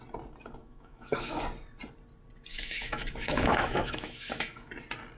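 A picture book's pages being turned and handled: paper rustling with a few light taps, loudest a little past the middle.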